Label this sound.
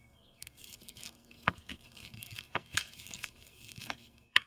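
grill sizzle, knife chopping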